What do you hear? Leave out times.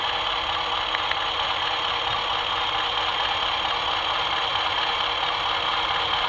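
Model Class 20 diesel locomotive with a sound decoder and no stay-alive capacitor.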